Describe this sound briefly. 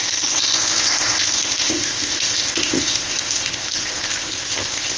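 Potato bites deep-frying in hot oil, sizzling.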